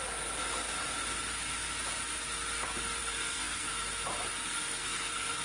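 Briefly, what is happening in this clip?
Sawmill saw running steadily while it cuts a large meranti hardwood log, a constant mechanical whine over a noisy hiss.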